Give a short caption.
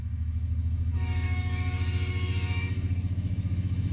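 TasRail DQ class diesel-electric locomotives approaching with a steady low engine drone, sounding a multi-tone horn for the level crossing.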